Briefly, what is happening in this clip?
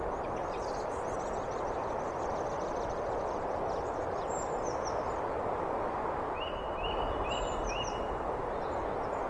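Outdoor nature ambience.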